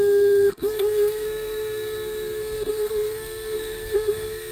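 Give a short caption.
Vortex mixer's electric motor running with a bottle of paint pressed onto its spinning cup, a steady hum, to shake loose pigment settled in the bottle.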